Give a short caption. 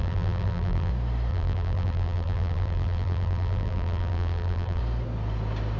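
A 1984 Peterbilt 362 cabover semi-truck engine pulling a flatbed trailer, with a steady low drone.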